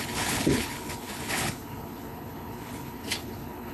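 Handling noise while taking up and peeling a rambutan: a rustling hiss for the first two seconds with one low thump under a second in, then a brief sharp crack near the end as the fruit's skin is split open.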